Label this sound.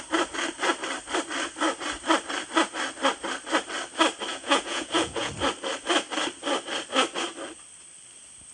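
hand saw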